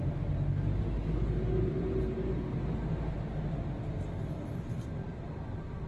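Town bus engine running and road noise heard from inside the cabin while it drives, a steady low sound without pauses.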